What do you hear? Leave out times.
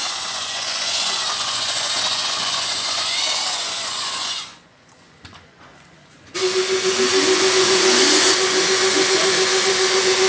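A power drill spins a brush pad that scrubs sofa upholstery.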